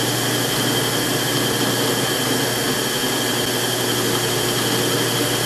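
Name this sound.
drill press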